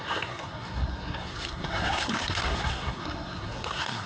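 Swimming-pool water splashing and churning, with a few sharp taps near the end.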